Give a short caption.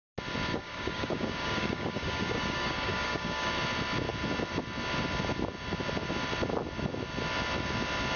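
Outdoor unit of a Coleman (UPG) heat pump running steadily in heat mode, its fan and compressor making a constant hum with a faint steady tone.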